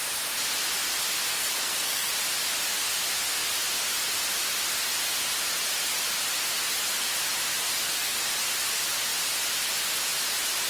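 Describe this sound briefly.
KSLV-II (Nuri) 7-tonne-class kerosene/liquid-oxygen rocket engine firing steadily in a static ground test: a loud, even rushing noise, strongest in the high register, unchanging throughout.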